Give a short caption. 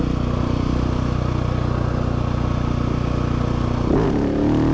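Husqvarna 701 Supermoto's single-cylinder four-stroke engine running under way, with wind noise on the helmet microphone.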